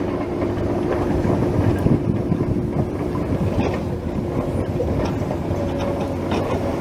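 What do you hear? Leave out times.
Radio-controlled model excavator's motors running with a steady hum as it digs and swings its bucket.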